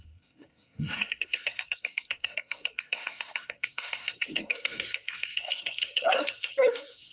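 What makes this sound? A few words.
puppy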